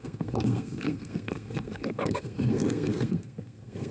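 Small hard objects being handled and set down on a table: a string of separate light clicks, knocks and scrapes that thin out near the end.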